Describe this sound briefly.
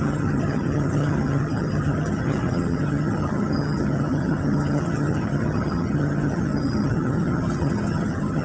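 Steady engine and tyre rumble heard from inside a passenger bus cruising on an expressway.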